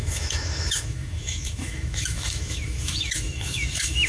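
Small birds chirping outdoors: short, high calls scattered through, and a thin whistled note near the end, over a faint low rumble.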